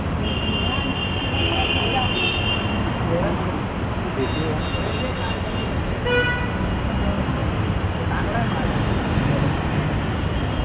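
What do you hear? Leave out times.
Steady street traffic noise with vehicle horns tooting a few times.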